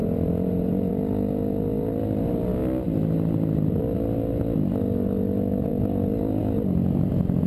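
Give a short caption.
Dirt bike engine heard up close from an on-board camera, revving up and dropping back several times as the rider shifts through the gears.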